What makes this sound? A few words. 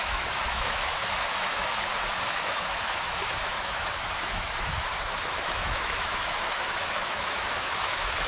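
water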